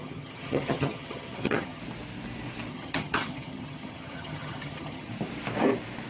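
Scattered crackles and light knocks from a wood fire burning in an open hearth, with a louder knock of the iron salamander near the end as it is lifted from the fire.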